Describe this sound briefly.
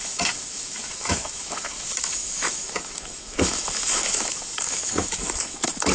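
Scattered knocks and clatters of hand demolition on an old stone-and-timber building, with timbers, nails and stones being worked loose.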